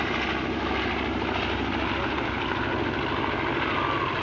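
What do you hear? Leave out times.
A diamond formation of piston-engined warbirds (a B-25 Mitchell, a Hawker Sea Fury, a Spitfire replica and a Grumman F7F Tigercat) flying past.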